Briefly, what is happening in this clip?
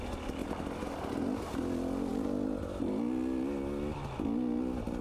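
Two-stroke dirt bike engine of a 2020 KTM 300 XC being ridden, its pitch rising and falling again and again with the throttle.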